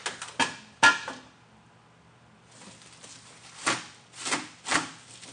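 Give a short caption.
Bubble wrap crinkling and crackling as it is slit with a utility knife and pulled off long shutter parts: irregular sharp crackles.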